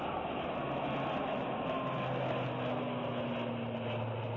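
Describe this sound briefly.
Jet airliner passing overhead after takeoff, over a steady drone.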